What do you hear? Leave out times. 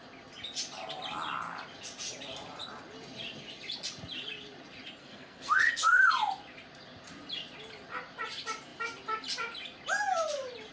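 African grey parrot making a string of varied sounds: short whistles, falling whistle glides, a quick run of short notes and many clicks, with pauses between them.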